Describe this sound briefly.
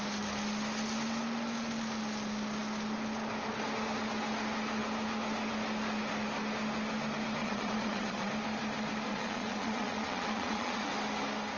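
Fendt 720 Vario tractor and its Herder flail mowing-and-suction arm running steadily while mowing a ditch bank.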